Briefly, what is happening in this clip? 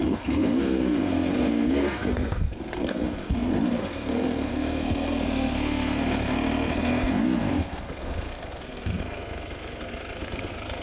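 Dirt bike engine being ridden over rough trail, the revs rising and falling again and again with the throttle.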